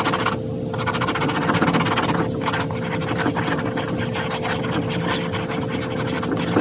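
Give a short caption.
A Saphir Gommadin rubber suede eraser rubbed back and forth over the suede of a handbag, a soft, continuous scratching that pauses briefly a few times. This is the eraser step of suede cleaning: the rubber lifts dirt and marks from the nap.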